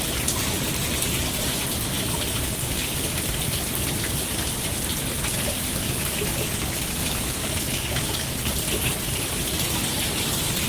Swindale, UK - waterfall (cave)
recorded inside a small "cave" next to waterfalls on Swindale Beck. Zoom H2n.
5 May 2022, 16:44